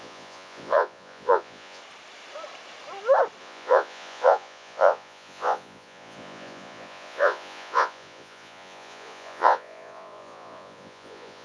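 A dog barking in a series of about ten short, sharp barks, often in quick pairs, during rough play; just after the last bark comes a brief drawn-out falling whine.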